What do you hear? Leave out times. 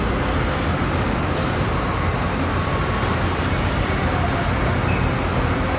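Steady city street noise: an even rumble and roar of traffic.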